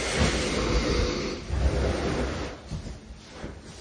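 Rustling of a large bath towel as it is spread out and laid down on the floor, loudest in the first second and a half and then fading to faint handling noises.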